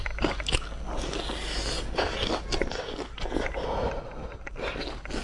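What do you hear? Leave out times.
Close-miked biting and chewing of a crisp, crumb-coated deep-fried pastry with a red bean paste filling: a dense, loud run of crunchy crackles.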